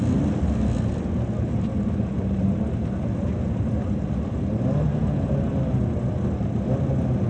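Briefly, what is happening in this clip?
Car engines idling steadily.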